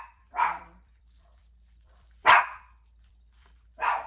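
Pet dogs barking: four short barks, unevenly spaced.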